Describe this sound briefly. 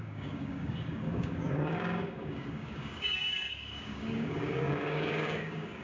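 Car engines running in slow rally traffic.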